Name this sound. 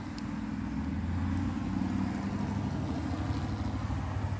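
vehicle engine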